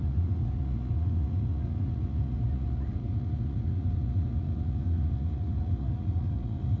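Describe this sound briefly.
Inside the cabin of a Boeing 737-800 rolling on the runway: a steady low rumble from the wheels and airframe, with a faint steady whine from its CFM56 engines at low power.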